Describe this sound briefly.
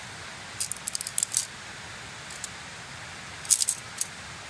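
Sectioned tent poles clicking and clattering as they are unfolded and fitted together, in scattered clusters of short, light clicks over a steady background hiss.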